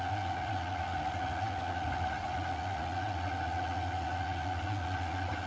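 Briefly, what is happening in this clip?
Beko WTK104121A washing machine starting its final spin: a steady low hum with a constant motor whine over it as the drum turns the wet laundry, with the drain pump pumping out.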